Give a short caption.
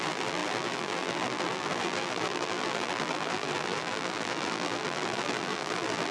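Ocean surf breaking on a beach.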